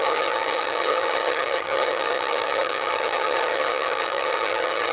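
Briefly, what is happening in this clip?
Single-sideband CB radio receiving on channel 38 (27.385 MHz) with nobody transmitting, putting out a steady hiss of band static.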